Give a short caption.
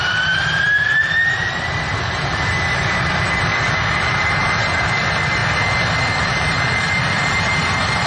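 A Lockheed C-5 Galaxy's four GE TF39 turbofan engines spooling up for the takeoff roll.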